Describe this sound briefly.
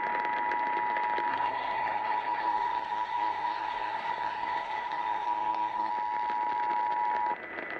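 Emergency Alert System two-tone attention signal (853 and 960 Hz) heard through an AM radio over static hiss and a faint steady whistle.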